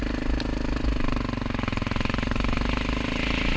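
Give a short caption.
Yamaha XT660R's single-cylinder four-stroke engine pulling away.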